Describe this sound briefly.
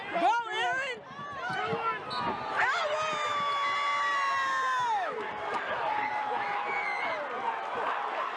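Basketball game in an arena: crowd noise and shouting voices.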